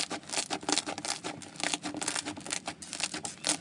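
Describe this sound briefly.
Hands squeezing, pressing and stretching slime: a steady stream of small sticky crackles and pops.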